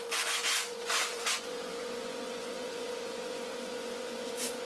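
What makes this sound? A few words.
band saw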